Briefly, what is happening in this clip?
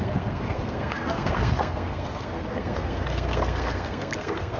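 Paddle strokes and water splashing and lapping around an inflatable canoe moving on calm water, with a steady low wind rumble on the microphone.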